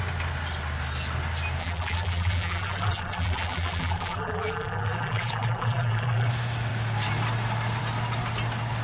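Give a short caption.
Heavy diesel engine of a construction machine running steadily.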